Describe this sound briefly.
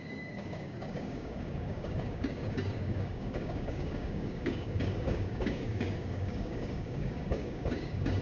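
JR West 227-series electric trains running past close by, wheels clacking steadily over the rail joints.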